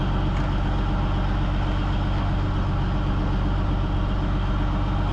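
Fishing trawler's diesel engine running with a steady, unchanging drone.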